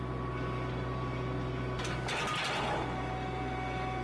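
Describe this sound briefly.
Summit TX25 compact tractor engine running steadily under load while pulling a ditching box through turf.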